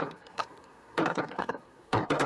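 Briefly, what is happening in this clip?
Dry twigs, grass and leaf litter crackling and snapping as people push through and search undergrowth, an irregular run of sharp snaps, some of them loud, with rustling between.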